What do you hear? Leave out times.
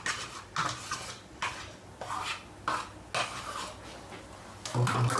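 A spoon scraping low-fat quark out of a plastic tub and tapping against the tub and the food processor's mixing bowl: irregular light clicks and taps.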